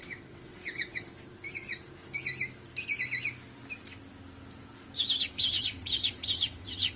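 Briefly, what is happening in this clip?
Downy hawk nestlings giving high-pitched begging cheeps while being hand-fed.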